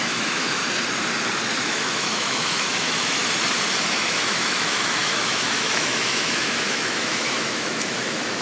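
Floodwater rushing steadily along a street curb, a constant even roar of running water.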